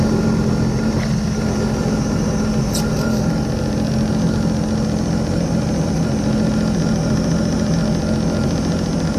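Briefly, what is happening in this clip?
Sea-Doo RXP-X 300 jet ski's supercharged three-cylinder Rotax engine idling steadily at no-wake speed.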